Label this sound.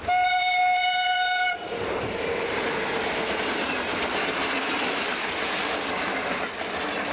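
train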